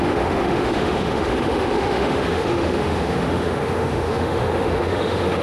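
Steady, unbroken drone of a distant engine over outdoor background noise.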